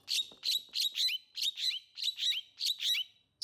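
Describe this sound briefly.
Long-tailed shrike (cendet) singing a fast, dense run of chirps, trills and varied imitated phrases, with a few brief pauses.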